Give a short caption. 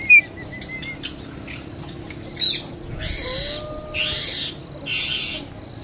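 Rose-ringed (Indian ringneck) parakeet calling.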